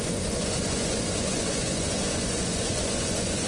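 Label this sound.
balloon burner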